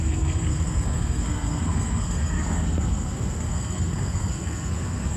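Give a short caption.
Evening countryside ambience: a steady high-pitched insect chorus, with scattered short bird chirps and a low rumble underneath.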